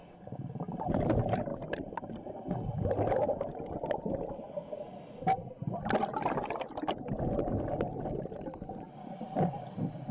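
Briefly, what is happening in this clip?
A scuba diver breathing underwater.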